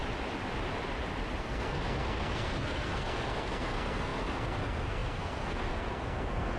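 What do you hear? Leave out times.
Small surf waves breaking and washing over shallow sand, a steady rush of water with wind buffeting the microphone underneath as a low rumble.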